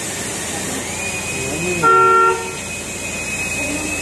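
A single short car horn beep, about half a second long, near the middle, over a faint steady high-pitched whine and background hiss.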